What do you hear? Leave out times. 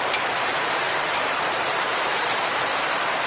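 Steady high-pitched chorus of insects over the soft rush of a river.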